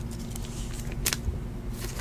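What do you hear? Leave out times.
Trading cards being handled by hand: faint scattered clicks and light rustles of card stock, over a steady low hum.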